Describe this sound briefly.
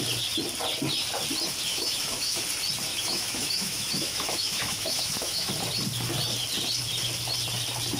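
A crowded brood of ducklings peeping nonstop, many thin high peeps overlapping, with small scuffles and knocks among them. A low hum sounds in the background and drops out and returns a few times.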